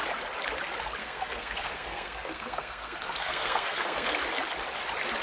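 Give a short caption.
Small waves lapping and trickling among the rocks at the edge of a calm sea: a steady wash of water that rises and falls gently, with light splashes.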